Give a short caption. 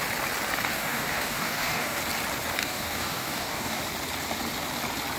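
Steady rush of water from a fountain's spraying jets splashing into the basin, growing slightly louder over the stretch, with a low rumble beneath.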